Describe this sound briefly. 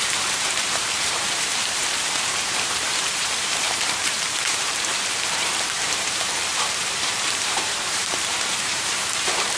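Steady rain falling on pine branches.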